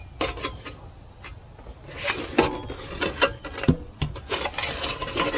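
Rubbing, scraping and clicking as a round LED marker light in a rubber grommet is pressed and worked into a test hole in a thin spare panel, with a louder rasping scrape near the end.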